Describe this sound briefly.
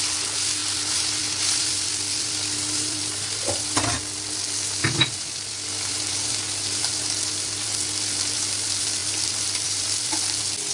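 Tilapia pieces frying in hot oil in a karahi, a steady sizzle.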